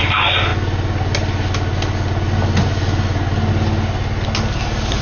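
A steady low mechanical hum with a fine, even pulse, broken by a few faint clicks. A brief voice-like sound trails off right at the start.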